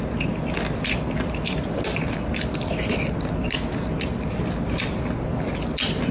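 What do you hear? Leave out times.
Close-miked eating: chewing, lip smacks and many short sharp mouth clicks as salted-egg shrimp and rice are eaten by hand, over a faint steady hum.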